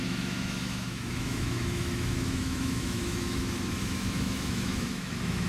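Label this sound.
lawn mower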